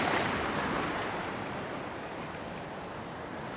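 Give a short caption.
Choppy sea water washing and splashing close by in surges.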